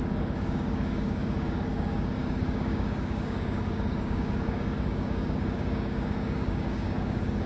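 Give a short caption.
Inside the passenger saloon of a Class 150 Sprinter diesel multiple unit: the underfloor Cummins diesel engine drones at a steady speed over wheel and rail running noise. The level stays even throughout, with no change in engine note.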